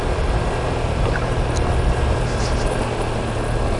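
Honda Vario 125 scooter riding steadily along a rough concrete lane: a steady low rumble of its single-cylinder engine and the tyres on the road.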